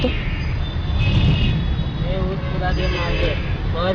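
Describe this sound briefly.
Street traffic making a steady low rumble, with voices talking over it.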